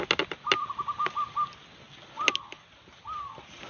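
Zebra dove (perkutut) cooing: a quick run of about eight short coos, then single downslurred coos spaced about a second apart. A few sharp clicks fall near the start and about two and a half seconds in.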